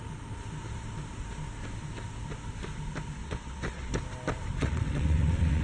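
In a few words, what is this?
engine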